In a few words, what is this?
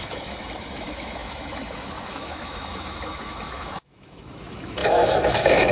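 engine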